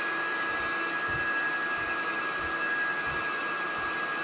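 Black+Decker hot-air heat gun running steadily, its fan blowing with a thin, steady whine, as it is played over plastic wheel caps.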